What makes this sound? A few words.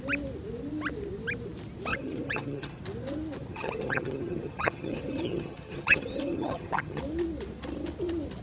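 francolin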